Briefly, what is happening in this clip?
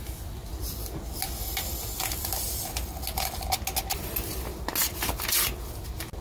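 Small MRE paper condiment packets being torn open and handled: a few short, soft rips and crinkles with light rustling between.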